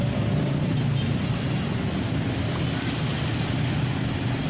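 Motorcycles riding through floodwater on a city street: small engines running under a steady wash of splashing water, with general traffic noise.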